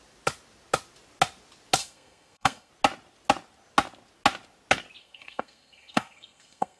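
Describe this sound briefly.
Hollow green bamboo being struck over and over.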